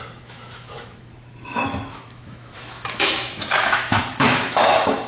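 Clacks and rattles of a drill bit case being handled on a steel table, the bits inside shifting. A few light knocks come first, then a run of louder clattering strikes in the second half.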